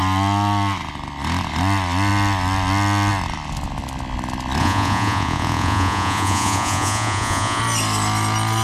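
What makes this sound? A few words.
brush cutter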